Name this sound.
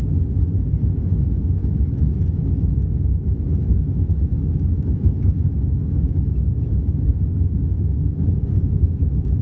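airliner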